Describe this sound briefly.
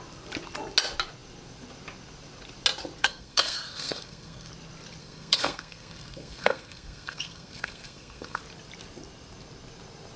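Metal ladle scraping and clinking against a wok as chicken pieces are stirred in a sizzling chilli sauce.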